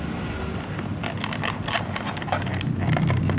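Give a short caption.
Cardboard 3D puzzle pieces handled up close: scraping and rubbing against each other, with small clicks as tabs are pushed into slots, in irregular bursts.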